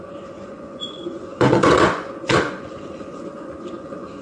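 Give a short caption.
A few sharp clicks and knocks of metal kitchen tongs and a ceramic plate against a wooden cutting board.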